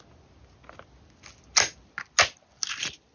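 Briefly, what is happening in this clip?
Glossy slime worked by hand, stretched, folded and pressed flat, giving sharp sticky clicks and crackles in bunches with quiet gaps between.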